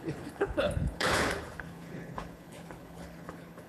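Claw hammer knocking and prying at the sheet-metal rocker panel of a 2003 Pontiac Vibe: a few sharp metallic knocks, then a louder scraping pry a little over a second in, followed by quieter scattered clicks.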